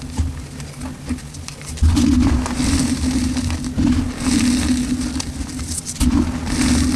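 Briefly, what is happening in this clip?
Fingers crumbling and squeezing dry, clumpy powder, giving soft crunching and pattering of falling crumbs.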